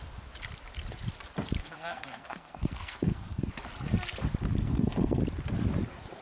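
Kayak paddles dipping and splashing irregularly in the water as a tandem sit-on-top kayak is paddled away, with faint voices.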